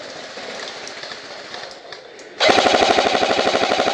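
Electric airsoft rifle, a G&G L85 AFV, firing one full-auto burst about two and a half seconds in: a rapid, even stream of sharp clicks, some fifteen shots a second, lasting about a second and a half.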